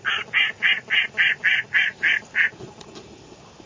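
Duck call sounding a steady series of mallard-style quacks, about four a second, that stops about two-thirds of the way through; the hunter is calling to lure ducks in.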